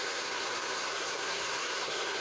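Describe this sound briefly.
Handheld hair dryer blowing steadily on high, its motor giving a faint steady whine, as long hair is blow-dried and brushed straight.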